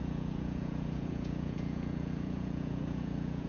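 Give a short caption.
Troy-Bilt Vortex 2890 three-stage snowblower engine running steadily while the machine clears snow and throws it out the chute.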